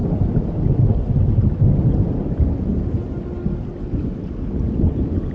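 Thunder rumbling low and long through steady rain, loudest about a half to one and a half seconds in, then easing off.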